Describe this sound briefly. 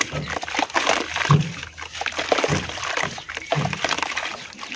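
Hands squeezing and crumbling a soaked grey lump of powdery material in a plastic basin of water, with squelching, sloshing and splashing.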